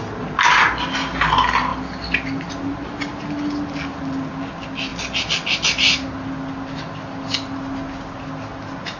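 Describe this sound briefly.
Small laser-cut balsa wood parts being worked by hand.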